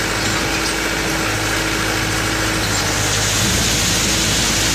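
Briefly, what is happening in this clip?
Trailer-mounted concrete pump running steadily with a constant machine hum.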